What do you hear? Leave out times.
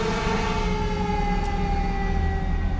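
Fire engine siren wailing.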